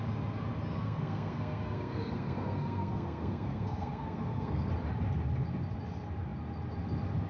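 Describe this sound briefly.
Tram running along its track, heard from inside the passenger car: a steady low rumble of wheels on rail.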